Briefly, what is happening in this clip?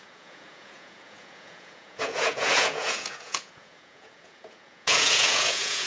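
Cordless drill spinning a hole saw through plywood in several runs.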